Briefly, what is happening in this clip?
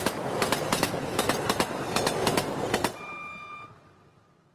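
A train passing at speed.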